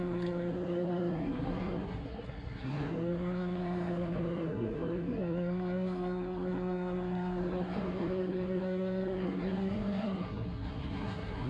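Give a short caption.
Baja trophy truck's engine heard from inside the cab, running hard at high revs. The revs drop sharply and climb back again several times, over a rough rumble of the truck on the dirt track.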